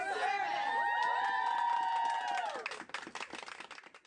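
A small group cheering together, many voices holding one long shout, then breaking into clapping about three seconds in.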